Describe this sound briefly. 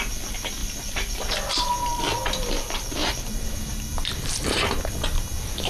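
Close-miked mukbang eating sounds: a man chewing a mouthful of rice with chicken liver and gizzard curry, with many short wet smacks and clicks of the mouth and the squelch of fingers mixing rice on a steel plate.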